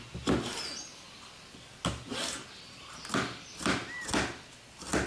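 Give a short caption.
Chef's knife dicing nopal cactus paddles on a plastic cutting board.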